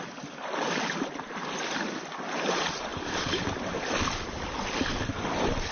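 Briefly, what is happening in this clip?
Legs wading through river water.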